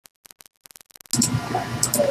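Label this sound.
computer mouse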